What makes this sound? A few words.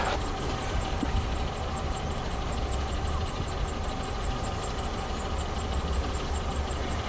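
motor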